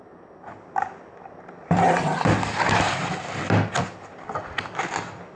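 Handling noise as the recording device and picture book are moved: a sudden rustling scrape about one and a half seconds in with two sharp knocks, lasting about two seconds, then a few light clicks.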